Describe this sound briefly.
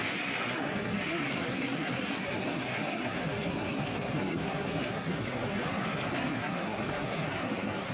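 Ocean surf breaking and washing in a steady rush of whitewater, with wind on the microphone.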